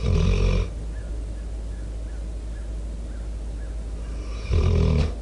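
A sleeping American Staffordshire Terrier/pit bull snoring close to the microphone: two short, loud snores about four and a half seconds apart.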